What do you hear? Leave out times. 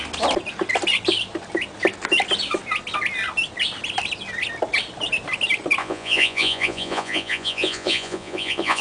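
Chicks peeping continuously, a dense stream of short high-pitched falling calls.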